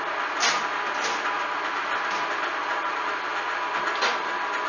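Metal baking tray being drawn off an oven's wire rack, with a few sharp clicks and knocks, over a steady mechanical hum.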